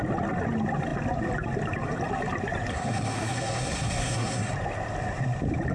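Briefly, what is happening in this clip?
Underwater sound through a camera housing.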